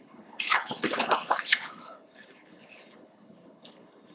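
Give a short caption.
Pages of a large glossy photobook being turned by hand.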